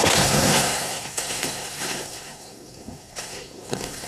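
Leaves and stems of a cut bamboo stalk rustling and crackling as it is dragged up through the branches. The rustle dies away about halfway through, leaving a few faint taps near the end.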